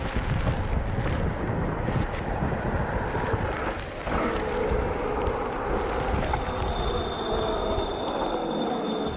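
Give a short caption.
Wind buffeting an action camera's microphone over the steady hiss of mountain bike tyres rolling on wet tarmac.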